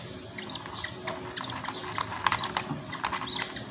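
Budgerigar chicks peeping: many short, high cheeps, several a second, while they are handled.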